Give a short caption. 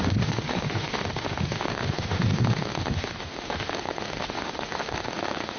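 Steady rain pattering on leaves and wet ground, with a few short, soft low thumps.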